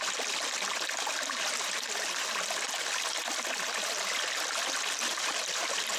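Steady rush and trickle of running water, like a stream, with small ticks of droplets through it.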